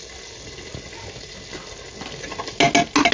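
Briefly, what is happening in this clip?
Metal slotted spoon scraping and clicking against a non-stick pot while stirring a thick frying masala, over a sizzle of hot oil.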